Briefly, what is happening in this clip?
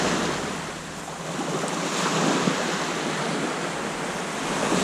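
Small waves breaking and washing up a sandy, pebbly beach.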